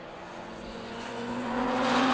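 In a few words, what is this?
race car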